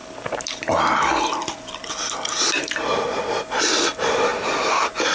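Close-up eating sounds of a man chewing ramen noodles, with a louder, airy slurp just over half a second in and a sharp click around two and a half seconds in.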